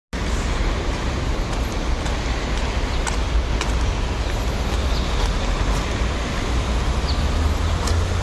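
Road traffic noise, a steady dense rumble with heavy low-end, from the elevated highway ahead. The sound cuts out for a split second just after the start.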